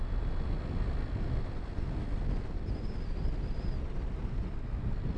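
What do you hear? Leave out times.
Steady road and wind noise from a car on the move, a loud, unbroken low rumble with wind buffeting the microphone.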